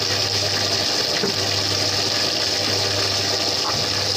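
Thickened Manchurian gravy simmering in a steel pot on a gas stove: a steady hiss with a low hum underneath and a couple of faint pops from the bubbling sauce.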